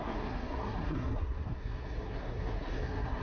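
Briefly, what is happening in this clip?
Steady wind rumble on the microphone of a moving mountain bike, with a faint steady hum underneath.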